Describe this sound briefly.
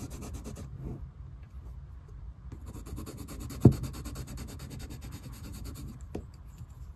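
Colored pencil scratching across sketchbook paper in steady stretches of shading strokes, broken by short pauses.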